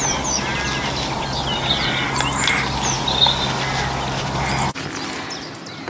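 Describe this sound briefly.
Several small birds singing and chirping, their calls overlapping, over a low steady hum.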